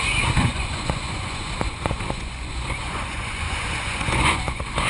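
Wind on the microphone and water rushing along the hull of a sailing yacht under way, with a few light knocks.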